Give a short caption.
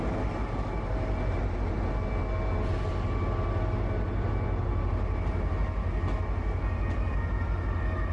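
SNCF CC 72100 diesel-electric locomotive running light past the platform, its engine giving a steady, deep, low drone throughout.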